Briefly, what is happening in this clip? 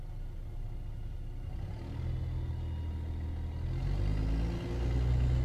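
Mercedes-Benz O-500MA bus's diesel engine pulling under acceleration, its exhaust holed.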